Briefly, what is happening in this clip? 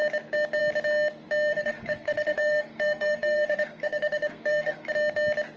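Morse code sent on a bug key.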